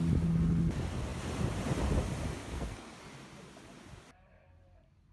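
Pirogue's outboard motor running at speed over the rush of spray and wind as the boat cuts through waves. The motor's steady tone stops about half a second in, and the rushing water and wind fade away by about three and a half seconds in.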